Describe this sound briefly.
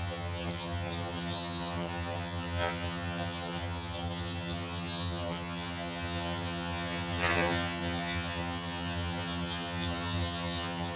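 Class 24 diesel locomotive's Sulzer six-cylinder engine running steadily as it approaches at low speed.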